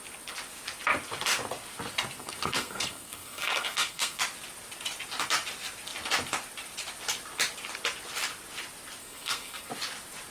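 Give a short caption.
Kittens pawing and clambering at a plastic bowl on a wooden floor: scattered clicks, knocks and scrapes of paws and claws on the plastic and the boards.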